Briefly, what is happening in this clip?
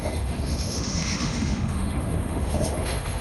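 Open-field ambience: a steady low wind rumble.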